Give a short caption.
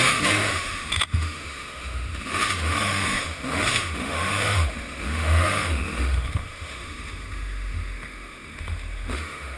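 Enduro dirt bike engine revving up and down over and over as the throttle is worked on a steep rocky climb, heard from the rider's helmet, with a few sharp knocks.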